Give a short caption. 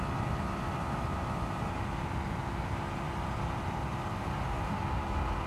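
An engine running steadily.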